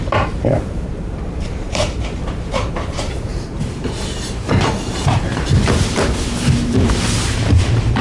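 Scattered soft knocks and clicks of footsteps on a wooden floor and objects being handled in a quiet room. The knocks come thicker and louder in the last few seconds.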